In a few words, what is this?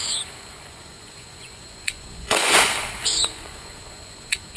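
pistol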